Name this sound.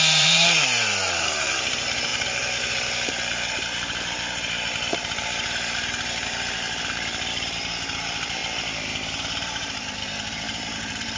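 chainsaw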